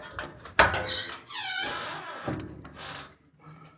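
Clothes dryer door pulled open: a run of clicks and rattles, a sharp pop from the latch about half a second in, then a squeak that falls steeply in pitch.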